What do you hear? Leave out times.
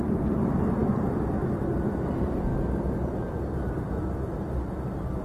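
Jet noise from a Boeing 737-800's two CFM56-7B turbofan engines as the airliner climbs away after takeoff: a steady low rumble that slowly fades and dulls as the aircraft recedes.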